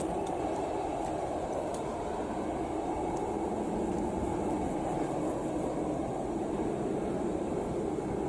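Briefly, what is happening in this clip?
Passenger train running out of sight, a steady rumble with a whine that rises, falls back and rises again several times as it gathers speed.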